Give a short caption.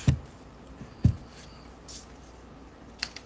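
Handling noise close to the microphone.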